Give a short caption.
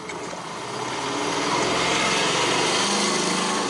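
A motor engine passing by.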